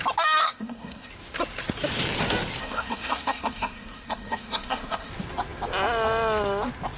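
Chickens clucking in short bursts, with a loud short call about half a second in and a longer wavering call near the end.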